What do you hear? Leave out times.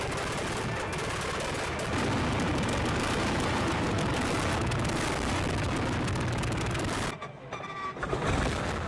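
Fiat S76's 28.5-litre four-cylinder engine running as a loud, rapid stream of sharp explosive firing strokes.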